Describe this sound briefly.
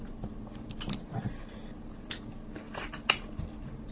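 Close-mic mukbang eating sounds: a person chewing a mouthful of tiwul (steamed cassava rice) and spicy fish, with scattered irregular sharp clicks and crunches of the mouth and fingers, over a steady low hum.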